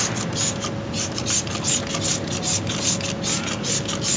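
Trigger spray bottle of Mothers wheel cleaner being pumped quickly and repeatedly, a short hissing squirt about every third of a second, onto an alloy wheel and brake caliper.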